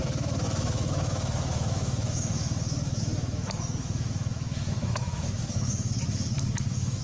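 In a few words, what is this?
vehicle engine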